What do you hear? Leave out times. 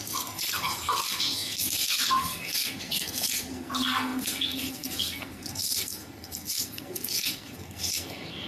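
Knife slicing finely through spring onion stalks held in the hand over a plastic bowl.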